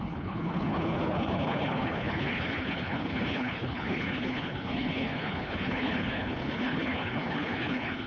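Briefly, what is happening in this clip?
Locomotive-hauled Intercity passenger train, a red electric locomotive at its head, passing at speed.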